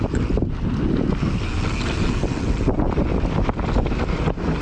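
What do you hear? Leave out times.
Mountain bike descending a packed-dirt trail at speed: heavy wind noise on the microphone over tyre roll on the dirt, with frequent small clatters and rattles from the bike.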